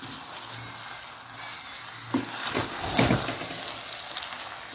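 Mostly near silence, with a few faint scrapes and taps about two to three and a half seconds in from a wooden spatula stirring cooked rice in an aluminium pot.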